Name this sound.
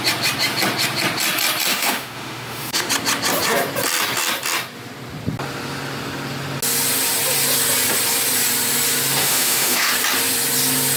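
hand saw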